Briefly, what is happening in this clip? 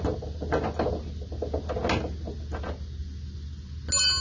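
Wrench and pliers clicking and clanking on metal as bolts are undone.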